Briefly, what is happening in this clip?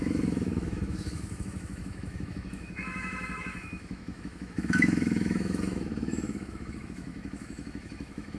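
A small engine running steadily, swelling louder a few times.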